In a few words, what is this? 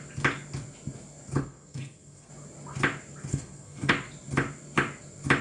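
knocking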